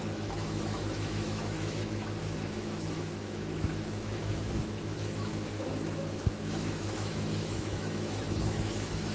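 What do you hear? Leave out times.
Aquarium aeration: the steady low hum of an air pump with bubbles streaming from the air stones, and a few brief clicks.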